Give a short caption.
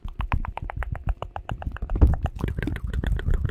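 Fast ASMR triggers close to a microphone.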